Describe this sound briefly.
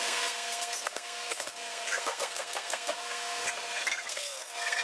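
Workshop sounds of hand-tool and drill work at a wall, played back sped up: a steady high-pitched whine over a loud hiss, with many rapid knocks, scrapes and clicks.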